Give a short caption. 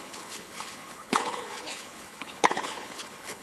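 Tennis rackets hitting the ball during a rally.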